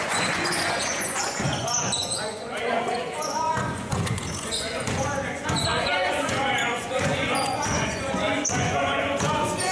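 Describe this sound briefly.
Basketball dribbling and bouncing on a hardwood gym floor during live play, with players' and spectators' voices calling out, all echoing in the gym.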